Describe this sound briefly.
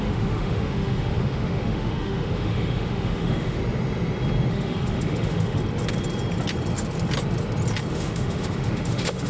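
Steady low rumble of a car's engine and tyres heard from inside the cabin while driving slowly over bumpy roads.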